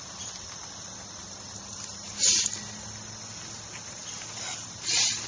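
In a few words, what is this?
rustling husks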